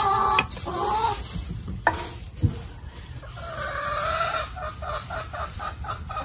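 Chickens clucking and calling: drawn-out calls at the start and around the middle, then a run of quick, evenly spaced clucks. Two short knocks come between one and a half and two and a half seconds in.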